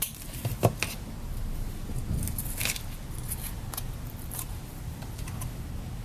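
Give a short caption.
Paper and tape being handled and pressed onto a card: scattered light clicks and crackles with short gaps between them.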